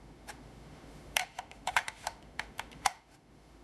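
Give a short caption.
Irregular clicks and clatter of AA batteries being handled and pushed into the plastic battery compartment of a lamp base, over a steady low hum.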